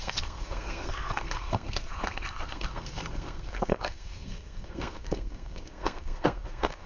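Ice being crunched and chewed close to the microphone, a dense, irregular run of sharp cracks and crackles, with pieces of ice in passion fruit juice and pulp.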